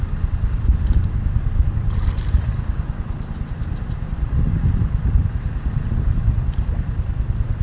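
Wind buffeting the camera's microphone: a low, uneven rumble, with a brief knock about half a second in.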